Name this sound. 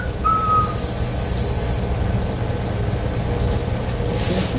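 whistling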